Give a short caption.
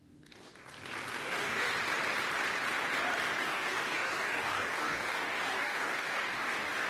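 The last acoustic guitar chord dies away.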